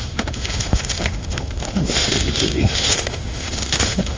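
Crisp crackling and rustling with irregular crunches and tearing, as hands work through dry leaf litter and break a hen of the woods (maitake) mushroom away from where it grows.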